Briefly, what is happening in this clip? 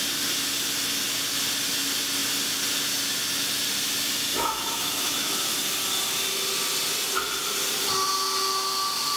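The Strippit LVD PPEB 150/10 press brake's 20 hp hydraulic pump unit running steadily, a continuous hiss with a low hum and a higher whine.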